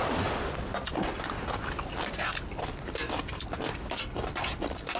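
Spoons and tableware clicking and clinking irregularly during a meal, a dozen or so sharp little knocks, over a steady low background hum.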